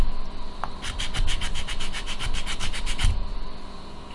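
Fine sanding stick rubbed quickly back and forth over a black plastic RC car part, smoothing the glued-in plastic sprue plugs flush. A few light strokes, a short pause, then a fast run of about eight strokes a second that stops a little over a second before the end.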